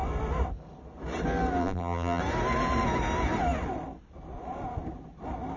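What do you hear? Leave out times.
Onboard sound of a 1:10 scale RC off-road truck: its motor and gears whine, rising and falling in pitch with the throttle, over a low rumble.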